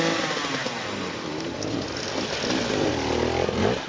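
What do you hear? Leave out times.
Dirt bike engine revving hard.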